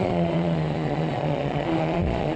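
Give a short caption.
Homebuilt multirotor race copter's electric motors and propellers buzzing steadily as it hovers on its maiden flight, the pitch wavering a little with throttle.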